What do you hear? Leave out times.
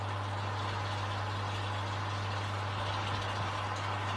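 Steady low electric hum with a hiss, from the holding tank's water or air pump heard through the water.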